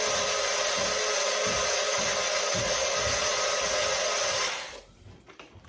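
Personal bullet-style blender running steadily as it blends popsicle pieces and syrup, then cutting off about four and a half seconds in. Faint clicks follow as the jar is handled on the base.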